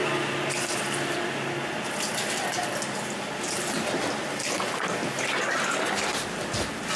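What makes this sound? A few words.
pouring water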